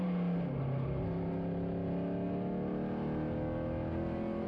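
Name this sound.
vehicle engine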